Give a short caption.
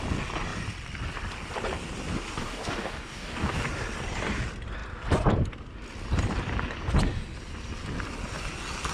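Mountain bike riding down a dirt trail: tyres rolling over packed dirt and loose stones, the bike rattling over the bumps, with steady rushing noise on the camera's microphone.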